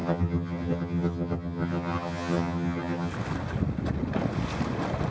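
Wind buffeting the microphone in gusts over choppy water, with waves splashing.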